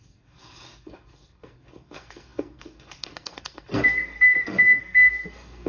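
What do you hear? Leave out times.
A 2022 Lexus RX350L answering a press of its smart key fob.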